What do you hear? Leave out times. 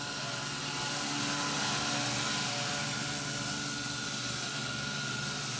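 Truck-mounted mosquito fogging machine running steadily, spraying insecticide fog along the street.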